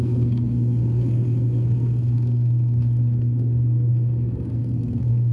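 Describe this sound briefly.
BAe ATP turboprop engines and propellers at takeoff power, heard inside the cabin: a loud, deep, steady propeller drone over a low rumble through the takeoff roll and lift-off. The drone wavers slightly now and then.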